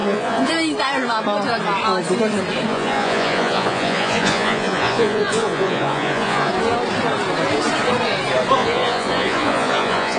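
Crowd chatter: many people talking at once, with no single voice standing out, at a steady level.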